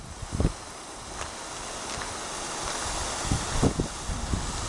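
A car coming along a wet road: a steady tyre hiss that swells gradually as it approaches, with a few low thumps of wind or handling on the microphone.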